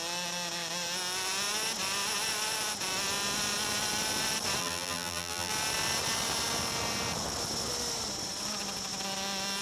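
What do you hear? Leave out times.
Superkart's two-stroke engine heard onboard at racing speed, running at high revs.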